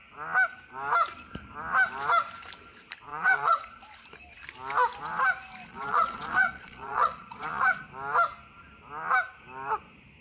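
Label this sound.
goose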